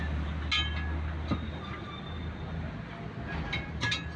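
Steel tyre lever clinking against a steel truck wheel rim while prying the tyre bead, each strike ringing briefly: once about a second in, then several in quick succession near the end. A low steady hum sits underneath and fades about halfway.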